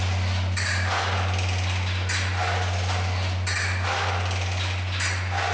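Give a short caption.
Swinging bronze church bells of Trier Cathedral's 1951 Otto peal, heard from inside the bell chamber.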